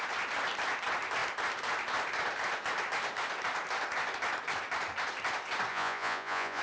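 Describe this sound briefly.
Audience applauding: many people clapping at once in a steady, dense patter of hand claps.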